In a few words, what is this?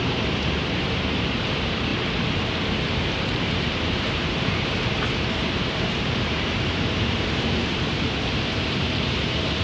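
fountain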